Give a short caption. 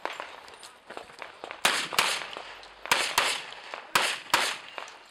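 Pistol shots fired in quick strings of two to several shots.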